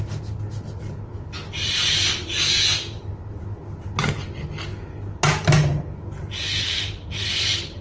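Knife sawing through a baked marble cake in back-and-forth strokes, a rasping scrape heard in two pairs of strokes, with a few sharp knocks in between.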